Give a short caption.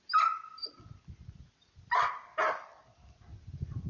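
A dog barking.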